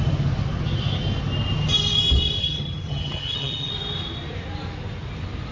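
Tata Nexon's engine idling with its reverse gear engaged, a low steady rumble. A high thin tone sounds over it for a few seconds, starting about half a second in.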